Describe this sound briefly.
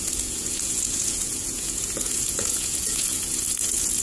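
Sliced beetroot, carrot and onion frying in oil in a pan: a steady sizzle with fine crackling.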